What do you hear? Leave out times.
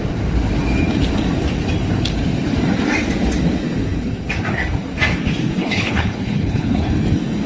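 Double-deck car-carrier wagons of a Sylt Shuttle train rolling past with a steady rumble of wheels on rail and clicking over the joints.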